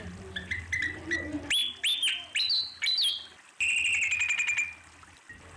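Malaysian pied fantail calling: a run of quick short chirps, then a few sharply upslurred whistles about two seconds in, and a steady held note lasting about a second around four seconds in. A low hum sits beneath.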